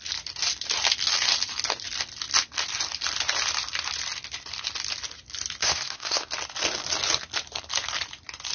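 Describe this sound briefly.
Hands handling Pokémon TCG collection contents: a scattering of short knocks and rustles as items are picked up and set down.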